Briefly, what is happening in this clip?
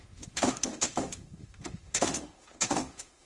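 Mechanical shift paddles on a shifter kart worked over and over with the engine off.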